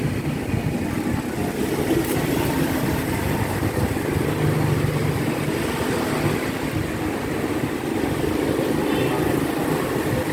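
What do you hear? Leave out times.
Steady low background rumble, motor-like, rising and falling a little.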